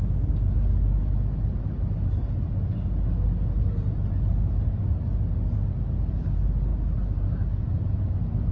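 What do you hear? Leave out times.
Cabin noise inside an X'Trapolis electric suburban train: a steady low rumble of wheels and running gear, with a few faint falling tones as the train slows into a station and comes to a stop.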